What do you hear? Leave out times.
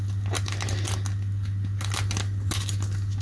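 A trading card being slid into a soft plastic sleeve and a rigid plastic card holder: faint, scattered crinkles, scrapes and small clicks of plastic, over a steady low hum.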